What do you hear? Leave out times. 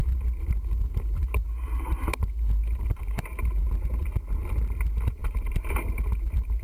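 Steady low rumble of wind and riding noise on a bike-mounted camera's microphone as a mountain bike rolls over a dirt trail, with scattered small knocks and rattles from the bumps.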